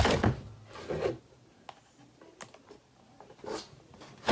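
Cardboard box and plastic packaging of a toy set being handled: a rustle and scrape at the start, then a single thump near the end.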